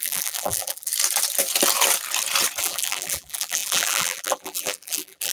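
Hands rummaging through crinkly packaging on a desk: dense rustling and crinkling with small clicks and taps, loudest about one and a half and three and a half seconds in.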